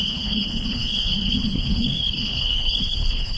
Refuge Krevatia, Μπαρμπαλά, Dion, Greece - Late night mountain insects